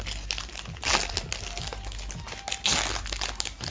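Foil wrapper of a Pokémon trading-card booster pack crinkling in irregular bursts as it is handled and opened by hand, loudest about a second in and again near three seconds.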